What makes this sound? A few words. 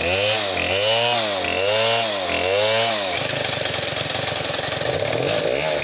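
chainsaw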